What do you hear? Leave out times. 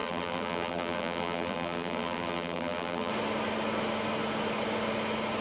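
Fume extractor fan running with a steady hum.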